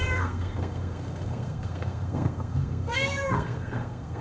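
Tabby cat meowing: three short meows, the first fainter than the other two.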